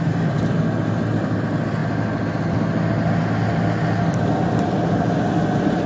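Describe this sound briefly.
A van driving at a steady speed, heard from inside the cab: a constant low engine drone with tyre and road noise over it.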